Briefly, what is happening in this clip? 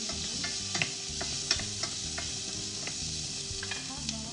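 Onion sizzling as it sautés in oil in a frying pan, a steady frying hiss, with scattered light clicks and knocks of utensils.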